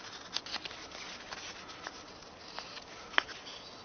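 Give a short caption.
Knife whittling a peeled stick of green wood.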